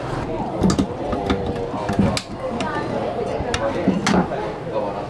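Chopsticks clicking against bowls and dishes during a meal: several sharp clicks, over background voices.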